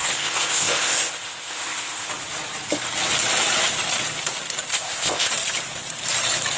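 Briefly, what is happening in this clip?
Salak palm fronds being hacked with a sickle and torn away from the clump: dry, crackling rustle of leaves and spiny stems with many irregular sharp snaps and chops.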